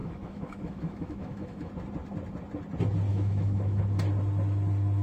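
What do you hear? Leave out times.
1994 Bompani BO27027 front-loading washer-dryer in its wash cycle, the drum turning the laundry through soapy water with a sloshing, churning noise and a few light clicks.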